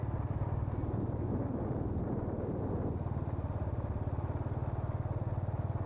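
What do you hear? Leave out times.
Small motorbike engine running steadily at low speed, with a constant low hum, plus wind and road rumble on the mounted camera's microphone.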